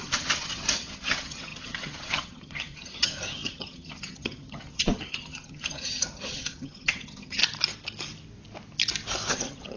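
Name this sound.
chewing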